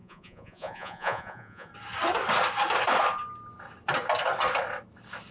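An aluminium extension ladder and ladder-jack plank being adjusted: scattered metal squeaks, then two sharp clanks about two and a half seconds in, one followed by a brief ringing tone, and more clatter a second later.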